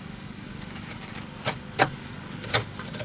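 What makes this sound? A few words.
woodworking hand tools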